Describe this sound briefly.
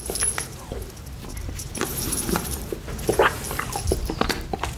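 Close-miked wet mouth sounds of licking and sucking a rainbow candy cane: a steady run of smacks, slurps and clicks.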